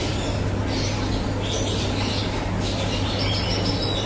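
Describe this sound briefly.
Small birds chirping and twittering in quick, overlapping calls, over a steady low hum.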